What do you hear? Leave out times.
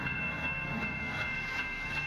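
Railway level-crossing warning bell ringing in rapid, even strokes, with a low rumble beneath it.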